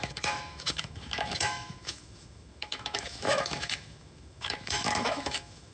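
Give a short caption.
Needle-nose pliers on the loose threaded stub of a drilled-out, seized wheel lug bolt in a BMW 550i F10 hub, turning it out: scattered sharp metal clicks and clinks.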